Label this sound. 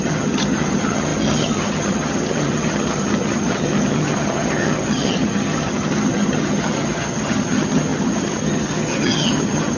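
ambience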